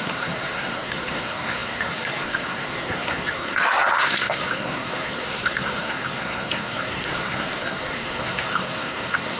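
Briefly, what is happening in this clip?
Shallow stream trickling steadily, with three brief louder bursts of noise.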